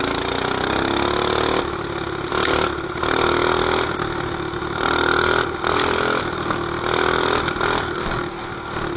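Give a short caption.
Mini bike's 212 cc single-cylinder engine running under way.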